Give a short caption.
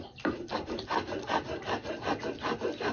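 Stone mano rubbed back and forth on a stone metate, grinding chipotle chiles into salsa.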